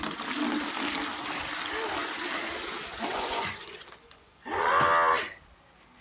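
Tap water running into a plastic bucket for about four seconds before it stops. About four and a half seconds in, a short vocal exclamation.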